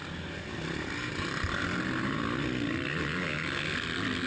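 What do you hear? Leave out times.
Motocross bike crashing in loose dirt.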